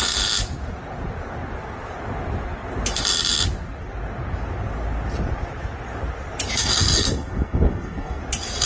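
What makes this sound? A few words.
arc welder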